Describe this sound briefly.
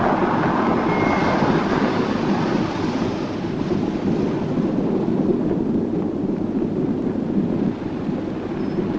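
Sea surf washing onto a sandy beach.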